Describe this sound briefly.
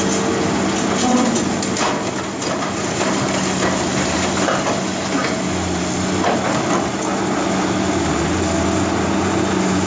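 Caterpillar 330B excavator's diesel engine running steadily under load as its demolition grapple tears at a brick wall, with scattered crunches and cracks of breaking masonry and falling rubble.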